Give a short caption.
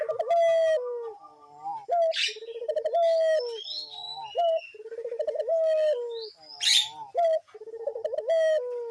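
Barbary dove (ringneck dove, 'puter') cooing in long runs of repeated rolling coos.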